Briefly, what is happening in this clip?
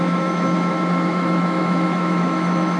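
Stand mixer with twin wire whisks beating egg whites into meringue while sugar goes in.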